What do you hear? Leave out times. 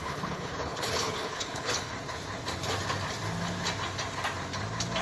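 Truck's diesel engine idling steadily, heard from inside the cab.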